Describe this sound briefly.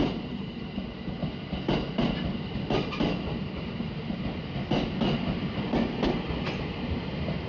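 JR 285 series Sunrise Express sleeper train passing slowly over rail joints: the wheelsets clack in close pairs.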